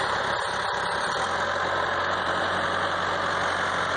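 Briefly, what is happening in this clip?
The 70-horsepower diesel engine of a 1980 John Deere 2640 tractor running steadily at low speed.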